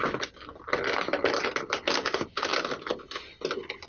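A sheet of paper rustling and crinkling irregularly as it is folded and creased flat with a plastic folding tool, then lifted and handled.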